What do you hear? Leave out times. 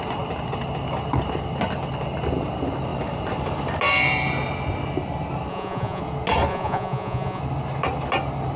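Metal pressure lanterns being handled and set down: scattered clicks and knocks of metal and glass.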